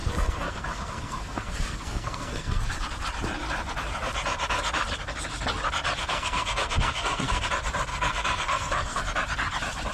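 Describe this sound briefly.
Dogs panting rapidly and steadily close to the microphone.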